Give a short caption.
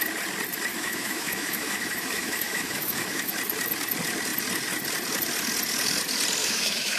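Wood lathe running while a turning tool cuts into a spinning segmented wood blank, a steady scraping, rattling noise over the motor.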